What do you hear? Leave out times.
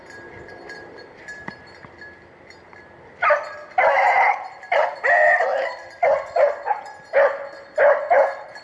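Rabbit hounds baying in bursts while trailing a swamp rabbit.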